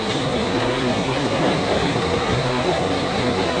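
Steady, loud rush of air in an indoor skydiving vertical wind tunnel.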